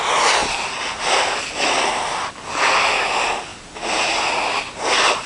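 Footsteps in sandals crunching through a layer of fresh hailstones, about one step a second.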